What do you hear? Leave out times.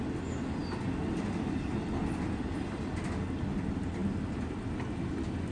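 Intermodal freight train of trailer and double-stack container cars rolling steadily past, its wheels clicking over rail joints.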